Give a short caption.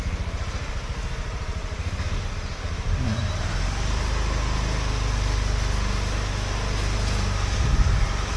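Street traffic.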